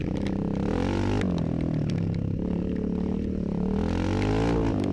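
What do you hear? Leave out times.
Kawasaki KLX 150 trail bike's single-cylinder four-stroke engine under way off-road, its revs rising and falling with the throttle, along with clatter from the bike over ruts.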